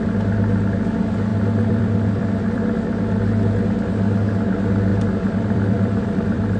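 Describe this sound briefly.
A small tanker's engine running steadily underway.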